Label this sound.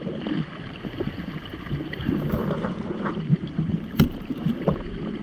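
water splashing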